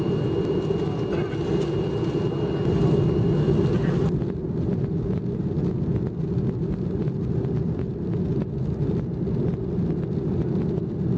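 Boeing 737 airliner's jet engines on the runway, a loud steady rumble with a thin high whine. About four and a half seconds in, the sound turns duller and muffled, the engines now heard from inside the cabin during the takeoff roll.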